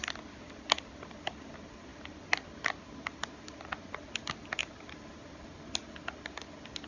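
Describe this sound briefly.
Thin plastic bread wrapper crinkling faintly under the fingers as the package is held and shifted: scattered small crackles and clicks.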